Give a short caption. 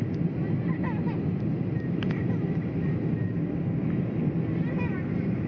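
Steady cabin noise of an Emirates airliner on final approach, heard from inside the cabin: the low rumble of engines and airflow holds at one level throughout. Faint voices can be heard under it.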